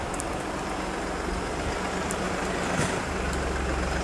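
Low, steady engine hum like a diesel idling, growing stronger about three seconds in.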